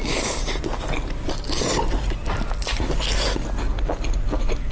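Biting and chewing a crisp pan-fried stuffed flatbread, with a raw green onion stalk, the crust crunching in short irregular bites.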